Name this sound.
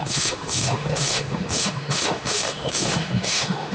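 hacksaw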